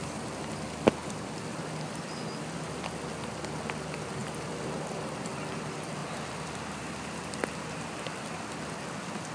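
Steady hiss of rain falling, with a few sharp clicks scattered through it, the loudest about half a second in.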